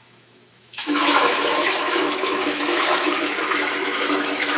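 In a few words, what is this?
toilet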